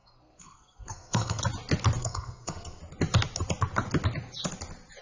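Typing on a computer keyboard: a quick, irregular run of key clicks that starts about a second in.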